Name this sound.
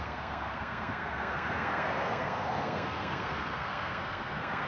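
jet airliner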